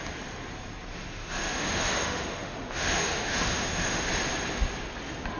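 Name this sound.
fish tape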